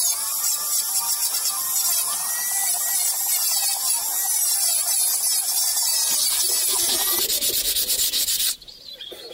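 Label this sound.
rotary tool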